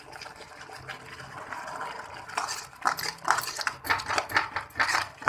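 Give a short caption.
Slotted metal spatula stirring thick onion-tomato masala in a metal kadhai.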